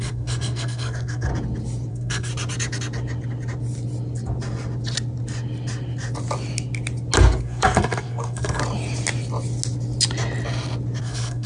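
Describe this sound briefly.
Mr. Sketch felt-tip markers stroking across paper in short spells as small shapes are coloured in. A few sharp clicks and knocks come through.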